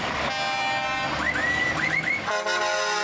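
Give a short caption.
Truck air horns sounding several long, multi-tone blasts.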